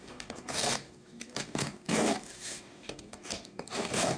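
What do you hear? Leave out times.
Cardboard shipping case being handled and opened: irregular scraping, rustling and knocks of cardboard on the table.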